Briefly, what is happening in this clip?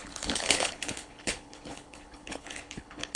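Plastic snack bag of peanut butter M&M's crinkling in a few faint bursts as it is handled, with crunching as the candy-shelled M&M's are chewed.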